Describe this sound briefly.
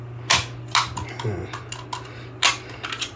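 Sharp plastic clicks and snaps from a small wireless mouse being handled: about four louder clicks, spread irregularly, with softer ticks between.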